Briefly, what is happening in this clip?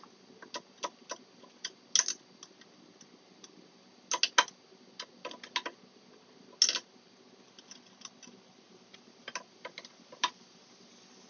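Scattered light metal clicks and knocks as a steel drill press spindle is worked up into its quill by hand.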